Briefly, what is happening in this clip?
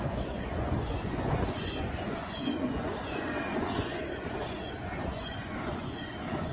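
A Norfolk Southern intermodal freight train's container cars roll past at speed: a steady rumble and rattle of wheels on the rails, with many short high-pitched wheel squeaks.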